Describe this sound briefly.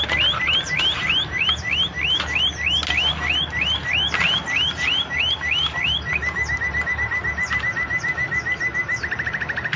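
Wet squelching and small knocks of hands rubbing pieces of snakehead fish with lime juice in a metal bowl. Behind it a bird's high trill keeps going, broken by runs of quick rising chirps.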